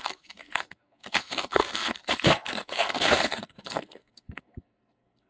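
A foil trading-card pack wrapper being torn open and crumpled: dense crinkling and tearing for about four seconds, then a few light rustles.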